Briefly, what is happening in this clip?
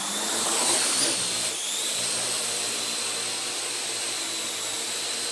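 Parrot AR.Drone 2.0 quadcopter's four electric motors and propellers spinning up with a rising whine at take-off.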